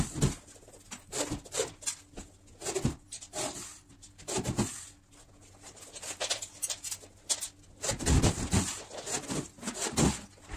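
Scattered knocks and clatter, with a cluster of heavier thumps about seven and a half seconds in, from a worker shifting and stepping on a metal stepladder and handling a corded drill while fixing gypsum board.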